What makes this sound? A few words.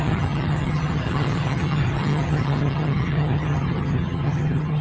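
car interior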